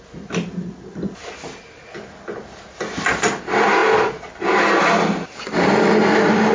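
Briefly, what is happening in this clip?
Wooden boards handled against a table saw: rubbing, scraping and knocks of wood on the steel table.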